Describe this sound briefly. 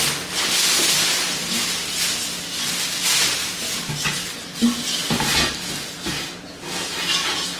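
Plastic wrapping rustling and crinkling in repeated bursts as it is pulled off a large aluminium cooking pot.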